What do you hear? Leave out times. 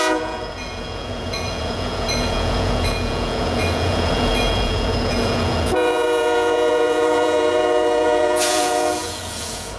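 Union Pacific SD70M EMD diesel locomotives passing with a freight train: engines running and wheels rolling, with a steady rumble. The lead unit sounds its multi-note air horn.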